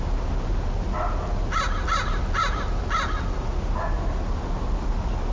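American crow cawing: a softer call, then four quick caws in a row about one and a half seconds in, and one more soft call after, over a low steady background rumble.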